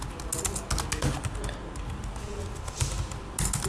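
Computer keyboard typing: short runs of keystrokes in the first second or so and again near the end, with sparser taps between.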